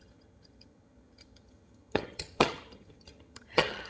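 A quiet stretch, then three sharp clinks about two seconds in, half a second later and near the end, the last the loudest. They come from a metal tablespoon knocking against the glass sugar jar and the ceramic jug as sugar is spooned in.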